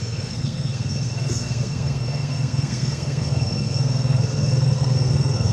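A steady low engine rumble, like a motor idling, growing slightly louder over the seconds. Two thin high steady tones and a few faint chirps sit above it.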